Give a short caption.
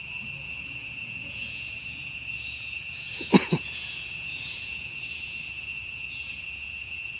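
Forest insect chorus: a steady, high-pitched shrill drone with a faster pulsing layer coming and going. A few short sharp clicks or knocks break through.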